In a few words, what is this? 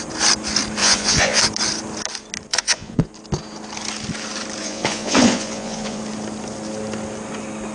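handsaw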